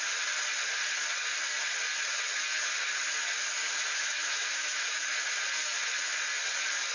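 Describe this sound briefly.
Angle grinder running under load, its dry-drilling bit grinding through hard ceramic tile: a loud, steady hissing grind with a motor whine.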